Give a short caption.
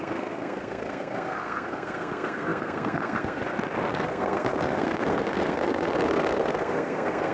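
Go-kart engine running under throttle, its pitch rising and falling with the corners and straights, heard from a camera mounted on the kart.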